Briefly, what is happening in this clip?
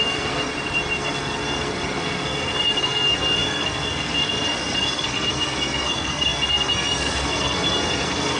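GEMSY 16-head, 9-needle flat embroidery machine running, its heads stitching together in a steady rapid mechanical chatter with a constant high whine.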